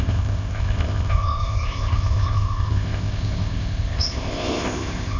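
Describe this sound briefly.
Rock crawler buggy's engine running under load as it climbs boulders.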